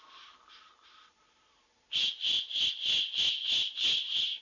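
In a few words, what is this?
sleigh bells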